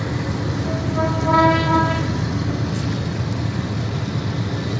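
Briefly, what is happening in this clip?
Boat engines running steadily in a low drone as the vessels pass close by.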